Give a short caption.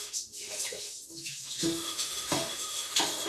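Water running out of an electric storage water heater as it is drained, with scattered clicks of an adjustable wrench on the metal pipe fitting beneath the tank as it is unscrewed.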